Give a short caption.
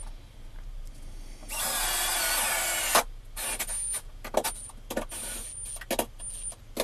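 Cordless drill boring pilot holes into wooden boards.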